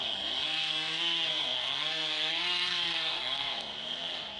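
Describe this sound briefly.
Chainsaw cutting into a tree trunk, its engine pitch dipping and recovering several times as the chain bites into the wood.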